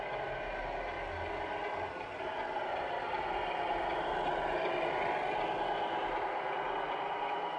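Tamiya Scania R470 radio-controlled truck with tanker trailer driving, its motor running with a continuous pitched sound. About two seconds in, as the truck comes close, the sound grows louder and rises and falls in pitch.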